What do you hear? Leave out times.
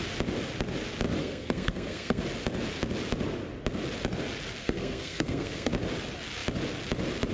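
Aerial fireworks display: a continuous rapid barrage of bangs and crackling from many small shells bursting overhead.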